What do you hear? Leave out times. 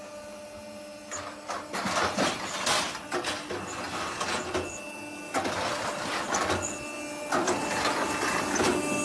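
A firewood processor (log saw-splitter) running: a steady machine hum under long stretches of loud cutting noise, with repeated knocks and clatter as logs are split and pieces fall.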